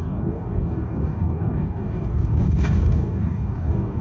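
Steady road and engine rumble heard inside a moving car's cabin, swelling briefly a little past halfway.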